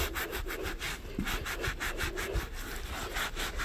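Gloved fingers rubbing and scraping carpet pile in quick, faint, repeated strokes, several a second, working off bubble gum softened with a gum remover.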